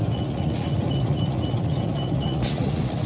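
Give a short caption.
Inside a Scania OmniLink city bus.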